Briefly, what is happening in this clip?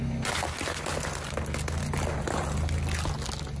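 A car tyre rolls over a tray of raw eggs.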